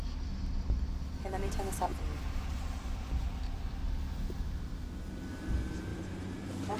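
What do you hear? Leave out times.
Steady low engine and road rumble heard from inside a van's cabin as it drives.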